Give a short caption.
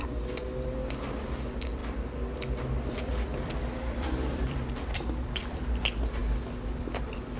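Close-miked chewing of a mouthful of KFC Zinger fried-chicken burger.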